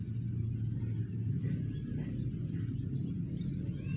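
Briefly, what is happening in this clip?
A steady low rumble, the loudest sound, under faint short high bird notes.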